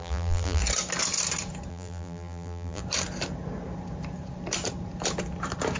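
Irregular light clicks and taps from small hard objects being handled in a small room: a cluster about half a second in, then a few single clicks. A low hum stops just before the first clicks.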